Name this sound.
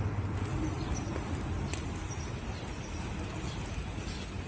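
engine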